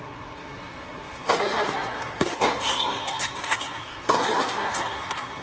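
Tennis rally on a clay court: two loud, sudden racket-and-ball hits about three seconds apart, each followed by a ringing echo, with sharper clicks of the ball and shoes between them, over a steady hum.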